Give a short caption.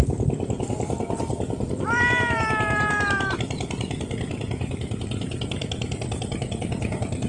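An animal calling with cat-like meows.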